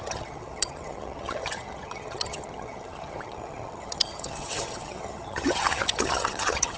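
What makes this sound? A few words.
fish splashing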